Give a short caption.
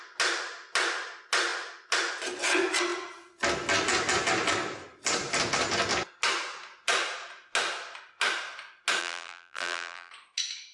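Hammer blows on the steel front suspension of a 1956 Chevrolet, each strike ringing.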